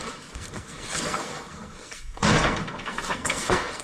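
Household items being handled and moved around, with a sharp knock a little over halfway through and a second, smaller knock about a second later.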